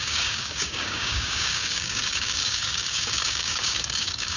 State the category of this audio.
Soundscapes > Nature